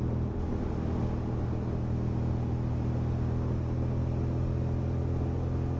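2006 Ducati Monster 620's air-cooled L-twin engine running at a steady pitch while the bike cruises at constant speed.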